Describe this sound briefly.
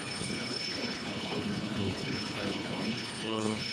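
Indistinct voices of people talking in the background, a few short bits of speech rising out of a steady noisy hum that carries several faint, steady high tones.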